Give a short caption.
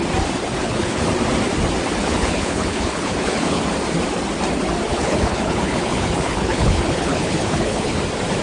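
Sea surf washing over the rocks at the foot of the cliffs: a steady rushing noise without a break.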